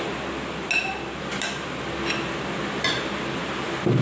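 A metal spoon scraping cake batter out of a glass bowl into a steel cake tin, clinking sharply a few times against the bowl and tin. Two dull thumps come near the end.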